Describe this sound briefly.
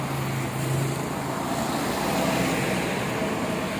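Roadside traffic: engines of motorcycles, cars and trucks passing one after another, each swelling and fading as it goes by, with a vehicle horn tooting.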